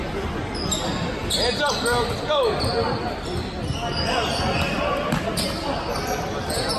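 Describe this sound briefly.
Basketball bouncing on a hardwood gym floor as it is dribbled, with scattered knocks and indistinct voices from players and spectators in the large hall.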